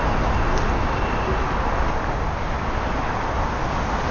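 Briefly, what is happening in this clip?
Steady road traffic noise with a low rumble.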